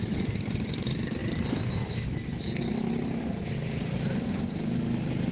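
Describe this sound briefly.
Steady low rumble of an engine running nearby, with a few short clicks.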